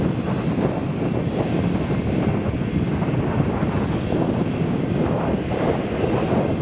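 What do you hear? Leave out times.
Jet engines of a taxiing Japan Airlines Boeing 787-8 Dreamliner, a steady, loud noisy hum with no break.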